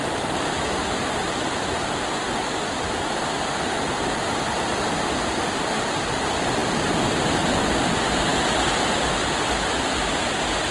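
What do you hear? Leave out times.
Small surf waves breaking and washing up over the sand at the water's edge: a steady rushing wash that swells a little each time a wave comes in.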